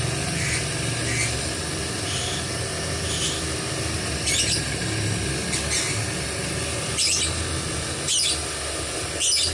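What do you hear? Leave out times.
Steady hum of the electric motor of a belt-driven gemstone drilling rig running while a badar besi pendant stone is drilled.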